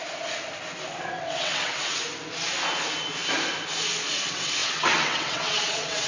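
Hand-held sandpaper rubbed back and forth over a wooden panel door, in rasping strokes about once a second, smoothing the surface in preparation for burnishing.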